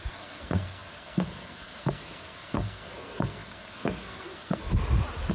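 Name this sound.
footsteps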